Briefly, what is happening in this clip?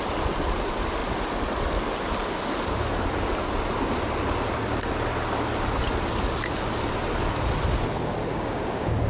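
Kern River water rushing steadily over the rocks.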